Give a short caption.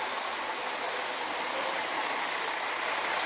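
Coach bus running as it drives off.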